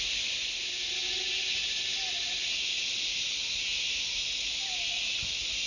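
Steady, high-pitched drone of a tropical rainforest insect chorus, with a few faint, short wavering tones now and then.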